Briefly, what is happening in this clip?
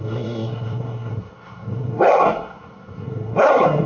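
A dog barking in loud single barks, the last two coming quickly one after the other, with a low rumble between the first two barks. It is barking protectively at a hand raised as if to hit a child.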